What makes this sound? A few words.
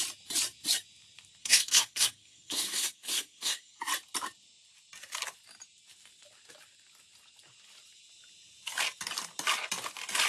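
scraping tool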